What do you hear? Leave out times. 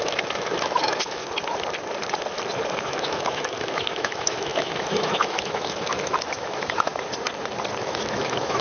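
Eggs frying in hot oil in a stainless steel wok on a gas camping burner, a steady crackling sizzle.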